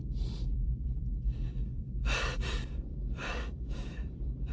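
Heavy breathing through an aircrew oxygen mask, about one breath a second, the strongest about halfway through, over the steady low drone of a B-52 bomber's cabin.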